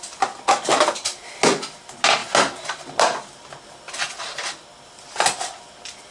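Plastic precision screwdriver case and tools being handled on a desk: a string of sharp clicks and knocks as the case is set down and opened, loudest in the first half, with a last few clicks near the end.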